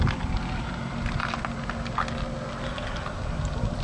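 Low steady rumble with a faint hum, and a few light clicks in the middle.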